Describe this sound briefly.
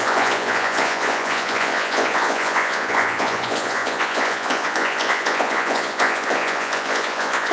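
Audience applauding, many hands clapping at a steady level throughout.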